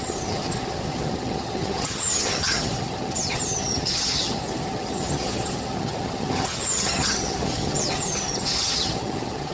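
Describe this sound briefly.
Automatic jumbo bag cutting machine running: repeated bursts of pneumatic air hiss as the cutting head works, each with clusters of short high squeaks that fall in pitch, over a steady machine hum.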